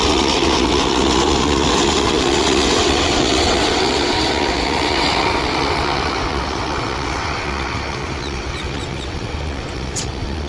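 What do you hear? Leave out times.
Twin-engine jet airliner on final approach.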